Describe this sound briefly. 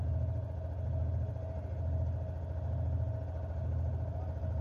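A boat's engine running at idle.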